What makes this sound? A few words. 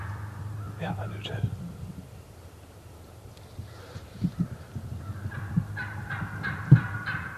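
turkey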